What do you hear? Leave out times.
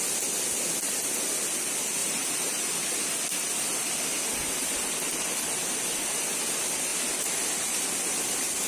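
Steady rush of flowing water, with a few sharp crackles from a burning wood campfire.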